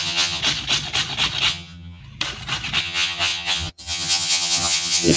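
Peeled pumpkin being grated on a coarse stainless steel hand grater: a rapid run of rasping strokes, with a short pause about two seconds in.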